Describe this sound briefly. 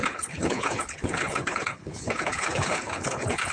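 Truck engine running under way, with constant rattling and clatter from the open cargo bed and its load as it bounces along a rough downhill road.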